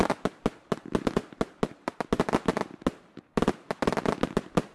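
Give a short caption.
Fireworks batteries firing in quick succession.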